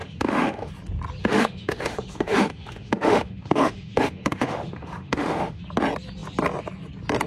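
Metal spoon scraping across a metal tray in repeated short, irregular strokes, two or three a second, pushing chopped vegetables off the tray's edge.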